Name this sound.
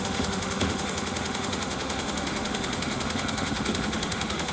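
sewing machine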